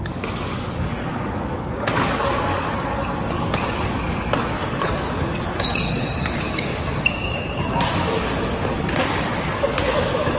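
Badminton rally: sharp cracks of rackets striking the shuttlecock, roughly every second, echoing in a large sports hall, with short high squeaks of court shoes on the floor midway through and again near the end.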